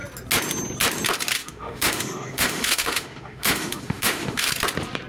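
12-gauge DP-12 double-barrel pump shotgun firing in rapid succession: about a dozen sharp shots roughly half a second apart, each with a short ringing tail.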